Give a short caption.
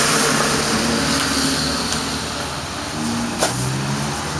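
A motor vehicle passing on the street.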